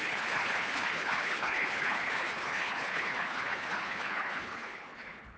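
Audience applauding, dense and steady, dying away near the end.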